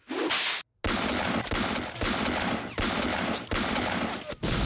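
Handgun shots fired one after another, about eight in all, roughly every two-thirds of a second, each with a short fading tail; the last shot, near the end, is the loudest.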